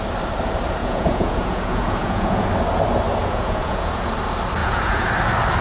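Steady outdoor background noise with a low hum and an insect-like hiss; a broader hiss swells in over the last couple of seconds.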